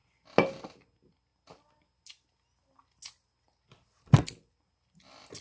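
Aluminium soda can set down on a table with a sharp clunk about half a second in, followed by a few small clicks and a heavy low thump a little past four seconds.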